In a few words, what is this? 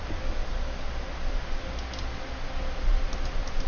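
computer mouse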